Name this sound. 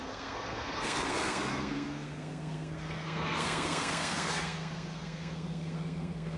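engine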